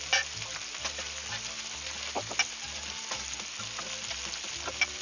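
Burger patties, aubergine slices and onions sizzling on a hot round steel grill plate, with a few sharp clinks and scrapes of a metal spatula as onions are lifted off the plate into a steel bowl.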